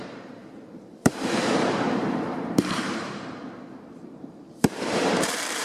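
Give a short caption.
Pyro Force 'Dead Mans Saloon' 9-shot 500-gram fireworks cake firing.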